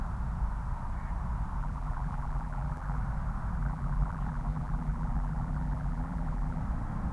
Moorlinse, Berlin Buch - near the pond, ambience
05:19 Moorlinse, Berlin Buch